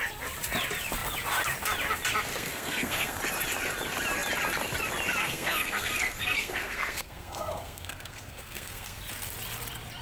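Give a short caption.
A flock of domestic laying ducks quacking and chattering: many short calls overlapping.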